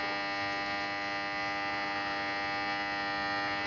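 A faint, steady electrical hum with a buzzing edge, unchanging throughout.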